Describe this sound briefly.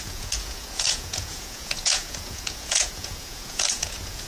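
A 3x3x3 Rubik's cube being turned layer by layer through a solving algorithm.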